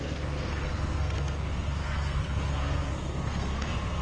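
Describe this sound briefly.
Riding noise from a Talaria Sting electric dirt bike moving over sandy dirt.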